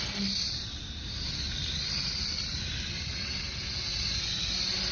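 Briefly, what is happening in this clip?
JJRC H98 quadcopter's motors and propellers buzzing in flight, heard through its own onboard camera, the pitch wavering up and down as the throttle changes, with a steady high tone alongside.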